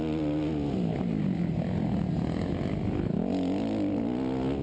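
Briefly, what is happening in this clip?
Motocross dirt bike engine heard from the rider's helmet, revving up and dropping back over and over as the rider accelerates, shifts and backs off around the track.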